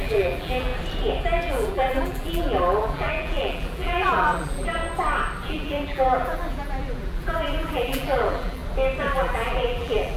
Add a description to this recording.
Walk into the Station platform, Station Message Broadcast